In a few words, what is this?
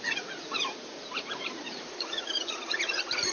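bird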